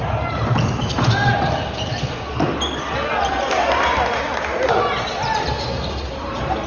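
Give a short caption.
Basketball bouncing on the court during live play, echoing in a large gym hall, with voices calling out over it.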